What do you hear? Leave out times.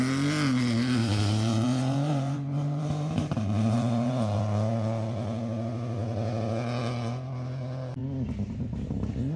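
Rally cars passing at speed, engines revving hard and dropping again and again through throttle lifts and gear changes, with tyres scrabbling on the loose surface.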